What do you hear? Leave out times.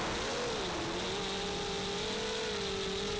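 Racing quadcopter's small brushless motors and propellers whining as heard from the onboard camera, the pitch wavering up and down with throttle over a steady rush of wind.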